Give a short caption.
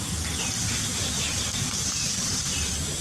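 Outdoor ambience: a steady low rumble of wind on the microphone.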